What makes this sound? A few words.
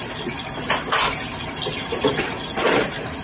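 microwave oven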